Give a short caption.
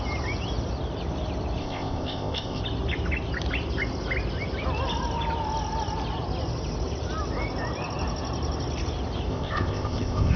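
Outdoor natural ambience of insects and birds.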